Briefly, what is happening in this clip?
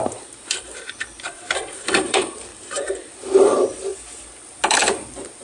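Phillips screwdriver driving the mounting screws of a new washing-machine drain pump, with hands handling the pump: scattered small clicks and scrapes.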